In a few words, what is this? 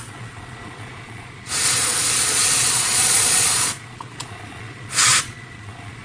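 airbrush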